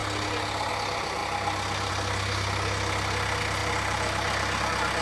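Diesel engine of a JCB backhoe loader idling steadily close by, a constant low hum.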